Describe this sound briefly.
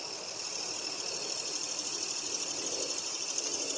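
A chorus of night insects trilling steadily: a dense, high-pitched, finely pulsing drone.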